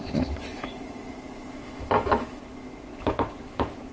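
Light clicks and knocks of a hard plastic toy playset being handled and set down on a table: a short cluster about halfway through, then three sharp clicks near the end.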